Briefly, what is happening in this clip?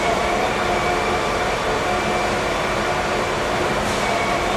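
Steady running noise of a vehicle.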